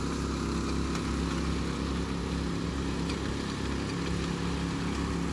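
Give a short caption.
Petrol-engined walk-behind power trowels (helicopter trowels) running steadily while they float fresh concrete, with the nearest machine the loudest and others running behind it.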